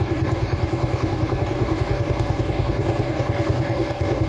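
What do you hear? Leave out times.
Suzuki Gixxer 150's air-cooled single-cylinder engine idling evenly with a newly replaced cam chain.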